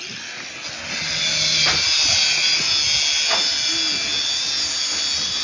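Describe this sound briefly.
A power tool running with a high-pitched grinding whine.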